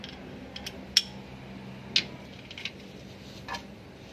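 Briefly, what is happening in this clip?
Scattered sharp metallic clicks and clinks of a hand tool working at a car's engine oil drain plug, about ten in all, irregularly spaced.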